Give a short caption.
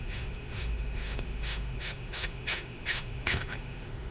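Tail cap of a Nitecore MH27 flashlight being unscrewed by hand.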